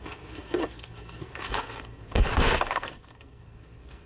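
A cooler and other gear being handled in a car's cargo area, heard from inside the cargo area. There are a few light knocks, then a loud clattering rattle with a thump a little past halfway.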